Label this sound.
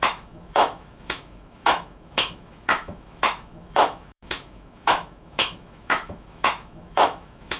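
clapping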